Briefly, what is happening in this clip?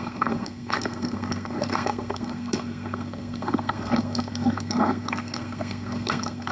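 Plastic clicks and small knocks of a Transformers Deluxe Jolt action figure being handled, its leg and heel pieces pulled out and folded into place.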